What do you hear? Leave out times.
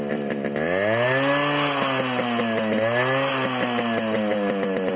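Yamaha RX 100's single-cylinder two-stroke engine heard at the silencer outlet. It idles steadily.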